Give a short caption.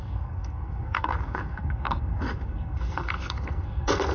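Handling noises of a crack repair kit being unpacked: rustling, clicks and knocks as plastic injection ports, foam cartridges and a cardboard sheet are picked up and set down on gravel.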